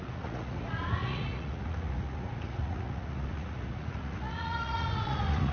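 Pickup truck engine running with a low rumble that grows louder near the end as the truck comes closer. Over it a person gives plaintive wailing cries, two short ones about a second in and a longer falling one near the end.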